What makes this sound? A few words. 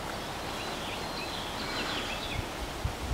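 birds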